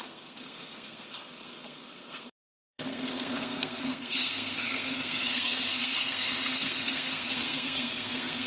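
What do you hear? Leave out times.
Fish frying in hot oil in a non-stick pan.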